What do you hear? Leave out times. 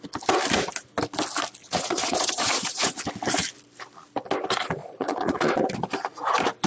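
Clear plastic shrink-wrap on a trading-card hobby box crinkling and tearing in irregular bursts as it is stripped off.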